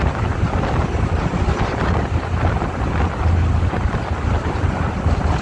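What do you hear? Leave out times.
Bus in motion at road speed, heard from inside: a steady low engine and tyre rumble with wind noise, and scattered knocks and rattles from the body.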